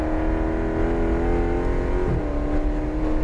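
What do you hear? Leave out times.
Dodge Charger Hellcat's supercharged 6.2-litre V8 heard from inside the cabin under hard acceleration.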